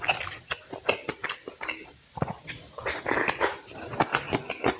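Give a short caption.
Close-miked eating sounds: wet chewing and lip smacks from a mouthful of curry and rice, in short irregular clicks, with fingers squishing rice into curry gravy on a steel plate.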